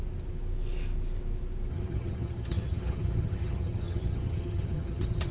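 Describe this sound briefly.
A dog's collar tags jingling in scattered light clinks as the dog moves about, over a steady hum.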